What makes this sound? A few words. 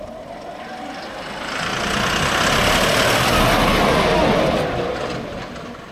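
tractor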